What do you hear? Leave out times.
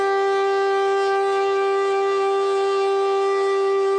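Hörmann HLS F71 compressed-air siren sounding one loud, steady tone with unchanging pitch, rich in overtones: the one-minute "Entwarnung" all-clear signal, meaning that all warnings are lifted.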